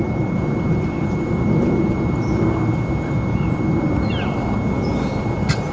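Wild turkey toms strutting: a faint low steady rumble with two sharp spit-like snaps near the end, the sounds strutting toms make. Faint chirps of small birds come and go higher up.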